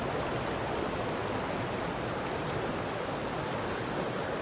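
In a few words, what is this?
river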